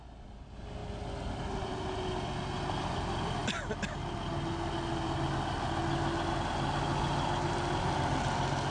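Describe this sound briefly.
Diesel engine of a tandem-axle water truck running as it drives along a gravel road, with water spraying from its front spray bar onto the road.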